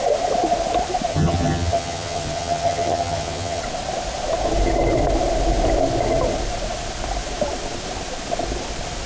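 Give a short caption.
Muffled underwater river ambience heard through an action camera's waterproof housing: a steady water hiss and hum.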